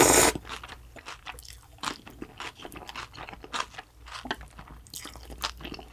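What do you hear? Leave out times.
Close-up crunching and chewing of spicy cold mixed noodles with young radish kimchi.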